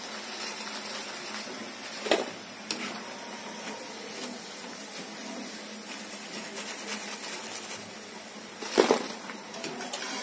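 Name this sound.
kitchen utensils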